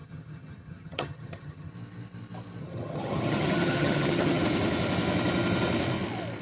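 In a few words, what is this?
sewing machine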